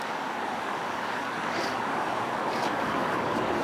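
Steady outdoor background noise of distant road traffic, slowly growing louder, with a few faint clicks.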